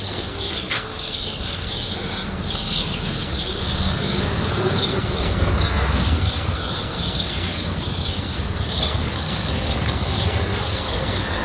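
Small birds chirping rapidly and continuously over a low rumble, while a rag rubs over a motorcycle's drive chain and rear sprocket.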